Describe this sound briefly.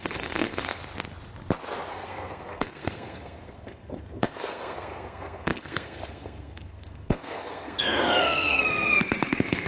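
Consumer fireworks going off, with scattered sharp bangs.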